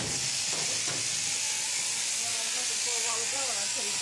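Electric sheep-shearing handpiece running steadily with a high, even hiss, with a few knocks in the first second.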